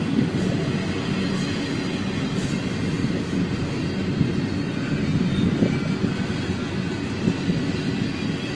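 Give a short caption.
Double-stack container cars of a freight train rolling past: a steady rolling noise of steel wheels on the rails, with faint wheel squeal.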